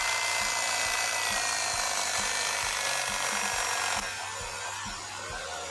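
Electric bread knife running with a high whine as its blades saw through old motorcycle seat foam; about four seconds in it becomes quieter.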